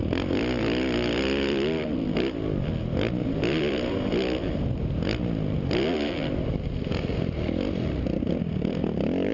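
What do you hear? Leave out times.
Motocross bike engine revving up and down over and over as the rider accelerates and shifts around a dirt track, heard up close from a camera mounted on the bike.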